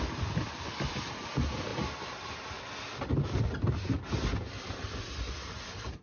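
A large cardboard toy box being lifted and slid up off its packaging tray: cardboard scraping and rubbing, with irregular soft knocks and bumps.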